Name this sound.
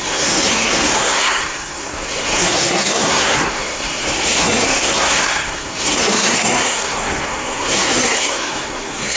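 waves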